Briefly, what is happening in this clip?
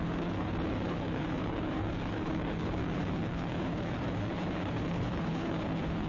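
XK X250-A Alien quadcopter's motors and propellers buzzing steadily in flight, heard very loud and close through its own onboard camera. The pitch shifts slightly with the throttle.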